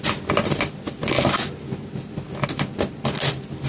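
Handheld Stampin' Up Fast Fuse adhesive applicator run along paper box flaps, laying adhesive. It gives a scattered series of short clicks and scrapes, the sharpest about three and a half seconds in.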